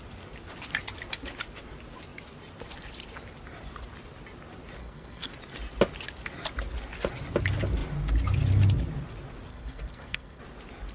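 Gloved hands rubbing raw tilapia fillets with a lemon half in a stainless steel bowl of water, cleaning the fish: faint, irregular wet squishing with small splashes and clicks. A low rumble comes about seven seconds in and lasts some two seconds.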